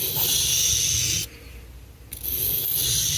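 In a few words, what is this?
knife sharpening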